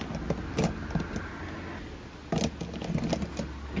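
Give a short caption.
Pens and pencils clicking and rattling against each other and their pot as a hand rummages through it: a scattered string of light, sharp clicks.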